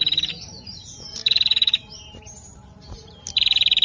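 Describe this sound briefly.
Male prenjak calling.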